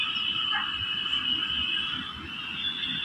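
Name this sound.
background whine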